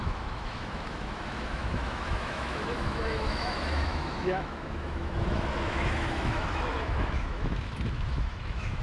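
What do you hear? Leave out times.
Wind noise on the microphone of a camera on a moving bicycle, with road traffic swelling and fading as it passes a few times.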